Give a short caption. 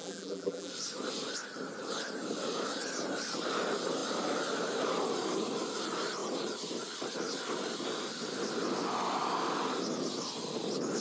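IdealGas propane weed torch burning steadily: a continuous rushing noise with no break, mixed with wind on the microphone.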